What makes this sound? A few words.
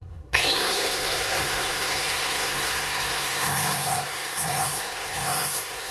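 angle grinder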